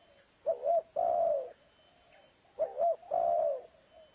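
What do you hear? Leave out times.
Spotted dove (tekukur) cooing.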